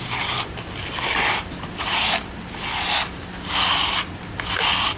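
A grooming brush drawn through a cat's thick fur in repeated strokes, a rasping rub about once a second, five or six strokes in all.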